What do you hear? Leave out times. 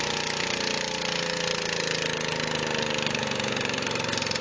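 Pro stock garden tractor engine running hard under load while it pulls a weight-transfer sled, its pitch wavering up and down throughout.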